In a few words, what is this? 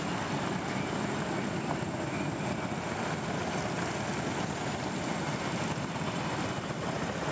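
motorcycles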